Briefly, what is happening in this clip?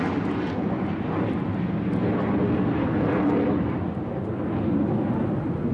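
Sukhoi Su-27/Su-30 fighter's twin AL-31F turbofan jet engines, loud and continuous as the jet flies past in a display pass.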